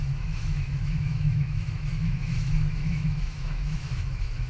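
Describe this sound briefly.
Small inflatable boat under way at speed, its Nissan 9.8 hp four-stroke outboard running steadily, heard as a continuous low rumble mixed with wind on the microphone and water rushing past the hull.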